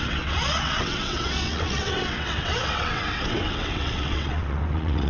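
SurRon electric dirt bike's motor whining, its pitch rising and falling as the rider works the throttle around the track, over a steady low hum.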